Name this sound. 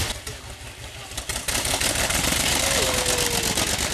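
racing car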